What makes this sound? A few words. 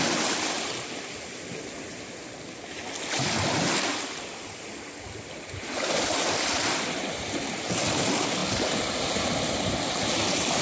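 waves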